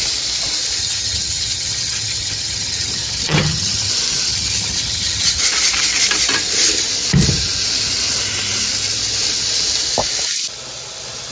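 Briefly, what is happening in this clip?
Chicken frying in a stainless steel skillet.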